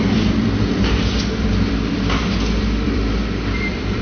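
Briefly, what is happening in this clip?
Noodle-sheet steaming machine running: a steady low machine hum from its motor-driven conveyor belt and pulleys, with a few light clicks and knocks now and then.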